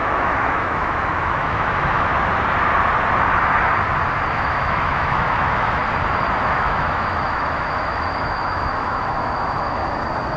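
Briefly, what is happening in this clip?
Approaching diesel-hauled train, the Class 37 locomotive's English Electric V12 diesel propelling from the rear of the rake.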